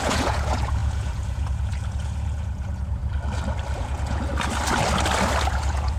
Georgioupoli, Crete, amongst the stones
small microphones amongst the jetty stones